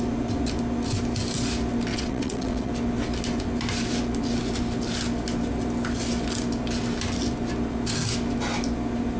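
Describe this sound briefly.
Fingers pressing and turning a battered pickle spear in crushed Hot Cheeto crumbs in a glass bowl: scattered crisp crunching and scraping, with occasional sharp clicks against the glass, over a steady low hum.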